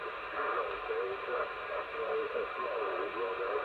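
AnyTone AT-6666 10-metre radio receiving upper sideband: steady receiver hiss through the speaker with a weak, barely readable voice in it as the signal fades.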